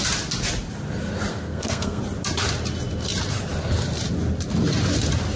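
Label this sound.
door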